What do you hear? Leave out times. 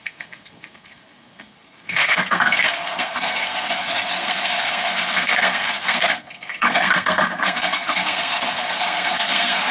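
Steel pachinko balls rolling and clattering through a homemade ball coaster: a few separate clicks.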